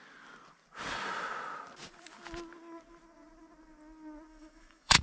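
A flying insect buzzing close by, a steady hum lasting about three seconds. Just before it comes a second-long rush of noise, and near the end a loud, sharp bang.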